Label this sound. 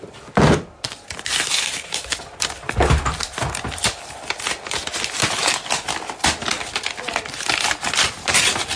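tissue paper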